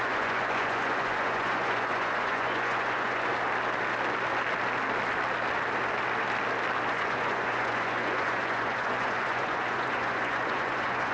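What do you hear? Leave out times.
Large crowd applauding steadily.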